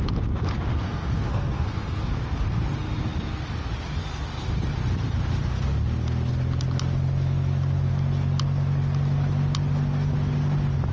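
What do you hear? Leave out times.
Toyota Tacoma pickup driving, heard from a camera mounted outside the truck.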